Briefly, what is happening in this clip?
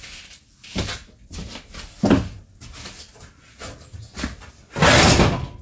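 Irregular knocks, thumps and bangs as the foam-insulated partition panel of a VW Crafter's refrigerated cargo box is knocked loose and worked out by hand inside the bare metal van body.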